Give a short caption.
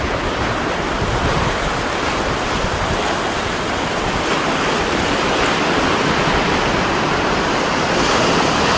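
Ocean surf washing and breaking against sea rocks, a steady rush of water with wind buffeting the microphone.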